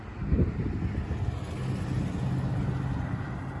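Road traffic passing, with tyre and engine noise as cars and a pickup truck towing a trailer go by, and wind on the microphone. A brief low thump about half a second in.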